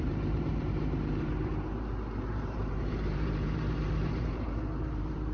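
Doosan 255LC-V excavator's diesel engine idling steadily, a constant low drone.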